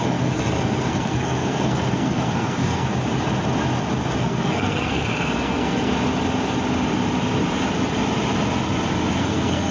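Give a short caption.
Combine harvester running while cutting wheat: its diesel engine and threshing machinery give a loud, steady drone.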